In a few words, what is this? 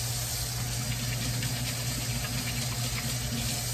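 water tap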